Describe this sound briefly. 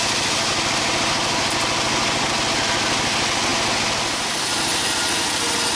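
Engine-driven sawmill machinery running steadily.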